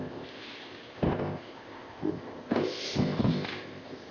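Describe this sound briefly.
Fireworks going off across a town: a steady background of distant bangs and crackling.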